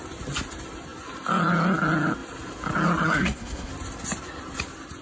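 Small dog growling twice in play, each growl under a second, while tugging and lunging at a cushion toy.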